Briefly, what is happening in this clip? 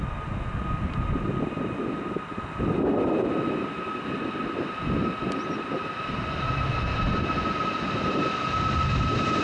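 Heavy jet airliner engines at takeoff thrust.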